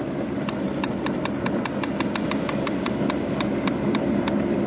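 Fishing reel ticking in an even rhythm of about five clicks a second while a catfish is hooked and being fought on the bent rod, over a low steady hum.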